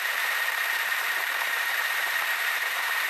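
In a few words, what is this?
hiss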